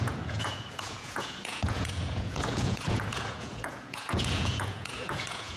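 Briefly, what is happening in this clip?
Table tennis rally.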